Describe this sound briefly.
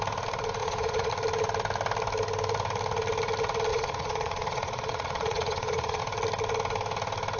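Steady whir of small electric motors running without a break, a constant hum with a slight pulse and a hiss over it.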